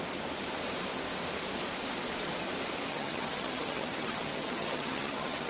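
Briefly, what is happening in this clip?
Small waterfall splashing steadily over rocks into a stream pool, a continuous rushing of water.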